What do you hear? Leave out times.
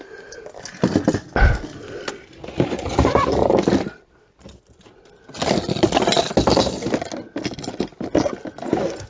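Fishing lures and tackle being handled: irregular rustling, scraping and small clicks as large soft-plastic pike baits and their rigged hooks are picked up and laid out, in short bursts with pauses between.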